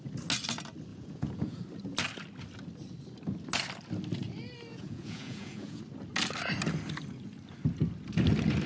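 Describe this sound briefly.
Thin sheet ice breaking against a plastic kayak's hull and paddle.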